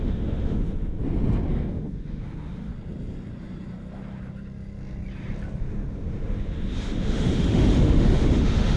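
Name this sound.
wind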